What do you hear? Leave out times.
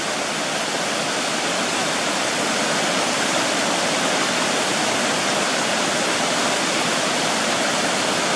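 Water pouring over a low river weir and rushing across a shallow, stony bed in a steady roar of white noise.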